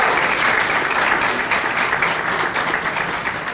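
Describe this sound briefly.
Audience applauding.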